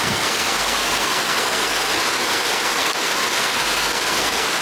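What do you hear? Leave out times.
Heavy rain shower pouring down onto a street, asphalt and parked cars: a dense, steady hiss of downpour.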